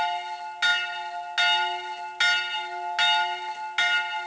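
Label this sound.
church bell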